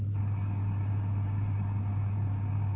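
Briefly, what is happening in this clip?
A steady low hum at one pitch throughout.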